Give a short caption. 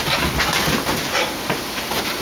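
A wet beagle running around after its bath: scuffling and rustling as it jumps off a couch and runs along carpet.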